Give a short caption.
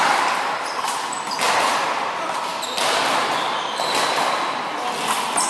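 Rubber handball slapped by hand and smacking off the wall and floor during a rally: repeated sharp smacks that ring on briefly in the hall.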